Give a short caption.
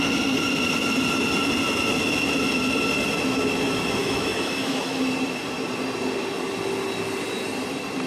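Thameslink Class 700 electric multiple unit running slowly alongside the platform, its traction equipment giving a steady high electric whine over the rumble of the wheels.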